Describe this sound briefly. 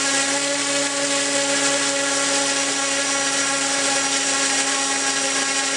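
Stock brushless electric motor and propeller of a Tower Hobbies F4U Corsair model plane run up on a test stand.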